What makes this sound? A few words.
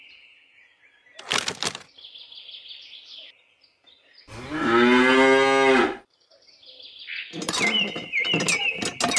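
cow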